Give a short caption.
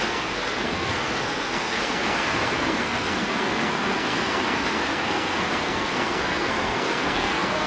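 Steady, echoing wash of noise in an indoor swimming pool hall, from swimmers splashing through their lengths.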